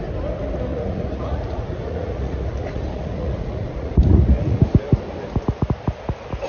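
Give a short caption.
Indistinct voices and the open hum of a large, empty stadium.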